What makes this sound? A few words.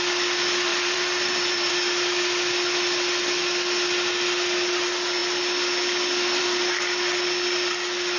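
shop vacuum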